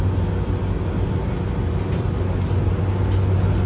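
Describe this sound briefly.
Tokyo Monorail 10000 series car running, heard from inside the cabin.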